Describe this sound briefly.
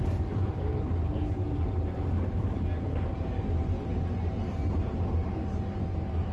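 Interior running noise of an MTR M-train electric multiple unit: a steady low rumble of wheels on rail with a constant mid-pitched hum.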